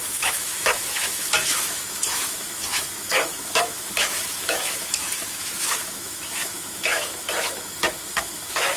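Shrimp, bean sprouts and egg sizzling in a nonstick frying pan while a black plastic slotted spatula stirs them. Irregular scrapes of the spatula, about one or two a second, sound over a steady frying hiss.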